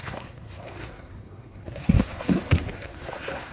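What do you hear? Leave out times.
Irregular splashing and sloshing of water as a hooked redfish thrashes at the surface, mixed with knocks and rubbing of the camera being handled.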